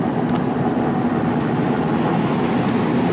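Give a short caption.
Vehicles driving slowly past one after another in a long line, a steady hum of engines and tyres on the road.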